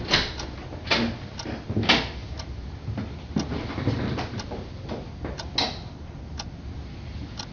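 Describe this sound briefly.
Mechanical twin-bell alarm clock ticking steadily over a low hum.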